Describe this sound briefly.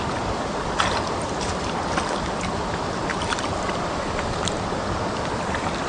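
Shallow river running over a stony bed: a steady rush of water, with a few short sharp ticks scattered through it.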